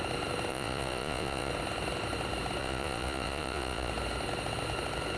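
Mr. Heater propane cone heater burning steadily: a constant burner hiss with a fast, fine fluttering in it.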